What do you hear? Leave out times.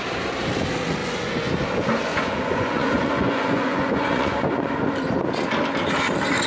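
JCB tracked excavator's diesel engine running under load as the machine slews round and lifts its boom.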